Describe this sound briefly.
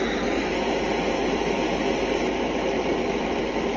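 Handheld butane jet torch burning with a steady hiss, its blue flame heating the metal tip of a dab tool.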